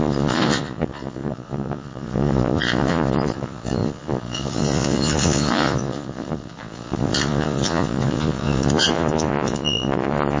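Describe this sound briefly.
Komatsu crawler excavator's diesel engine running under load as the machine climbs steel loading ramps onto a lowbed trailer, with repeated clanks and knocks from the steel tracks on the ramps. The engine noise swells and eases several times as the machine moves.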